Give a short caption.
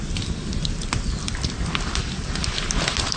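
Wood campfire crackling quietly.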